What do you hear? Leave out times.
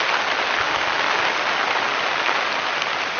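Water running along an open split-bamboo (guadua) channel, a steady rushing splash.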